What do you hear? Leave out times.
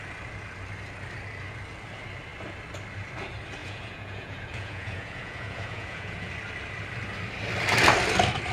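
Battery-powered Trackmaster toy train motor humming steadily on plastic track.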